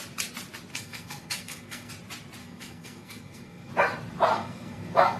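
A few short, loud dog-like barks near the end, after a stretch of faint quick clicking, about five clicks a second.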